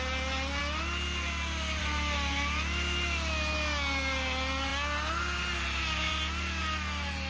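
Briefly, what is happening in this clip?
Dremel rotary tool with a carving burr grinding into wood to cut feather detail. Its motor whine keeps dipping and rising in pitch as the bit is pushed into the wood and eased off.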